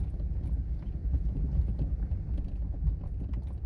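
Footsteps on a cobblestone street, with faint clicks over a steady low rumble.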